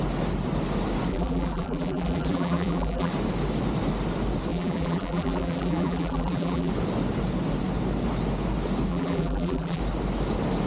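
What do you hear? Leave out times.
A boat's engine running steadily under way, a constant low rumble and drone mixed with wind buffeting the microphone and rushing water.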